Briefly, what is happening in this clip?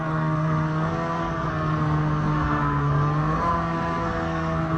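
2002 Arctic Cat ZR 800 snowmobile's two-stroke engine running under way, the revs rising and falling with the throttle.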